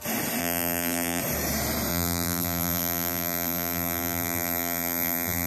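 Aerosol can of air conditioner cleaning spray hissing in one long steady burst, cutting off just before the end.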